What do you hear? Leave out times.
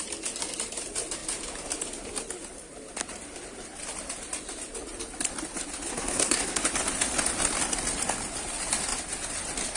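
A flock of fighting pigeons cooing and stirring.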